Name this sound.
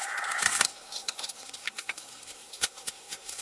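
rag wiping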